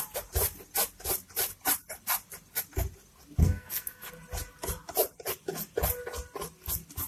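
Paintbrush strokes spreading thick paint over a cardboard box: a faint, scratchy brushing about three times a second.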